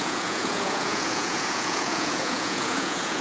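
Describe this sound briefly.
Steady, even rushing noise.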